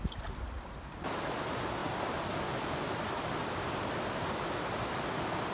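Waterfall: a steady, even rush of falling water that starts abruptly a little over half a second in. Before it come quieter water sounds with a few low knocks.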